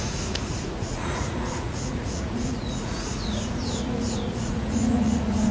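Insects chirping in a steady rhythm, a high pulse about three times a second, with a few short falling chirps about halfway through and a faint buzzing hum that comes and goes, strongest near the end.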